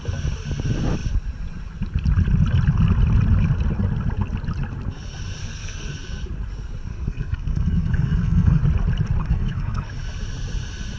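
A scuba diver breathing through a regulator, heard through an underwater camera: a hiss on each inhalation about every five seconds, alternating with the rumble of exhaled bubbles.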